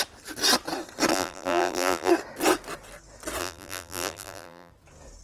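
Hand bone saw with a metal frame cutting through a lamb carcass's backbone and ribs to take off the forequarter: rasping back-and-forth strokes about two a second, quickening before they stop about four seconds in as the cut goes through.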